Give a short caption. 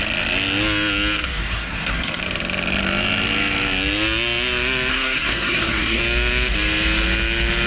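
Racing go-kart engine heard onboard at speed, its pitch rising in long sweeps under throttle and dropping sharply each time the throttle is lifted for a corner, several times over.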